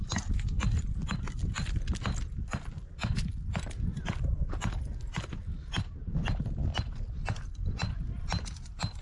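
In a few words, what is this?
knocking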